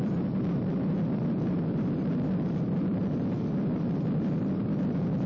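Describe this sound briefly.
Boeing 737-800's CFM56-7B jet engines at takeoff thrust, heard inside the passenger cabin: loud, steady engine and air noise as the airliner runs down the runway, lifts off and climbs.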